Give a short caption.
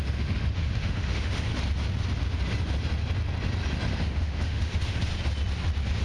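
Freight train cars rolling past: a steady rumble and rattle of steel wheels on the rails, with faint clicks from the wheels.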